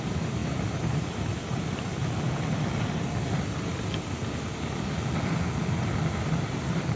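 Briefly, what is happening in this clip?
Small canister-top gas camping stove burning steadily at a strong flame, giving an even rushing burner noise.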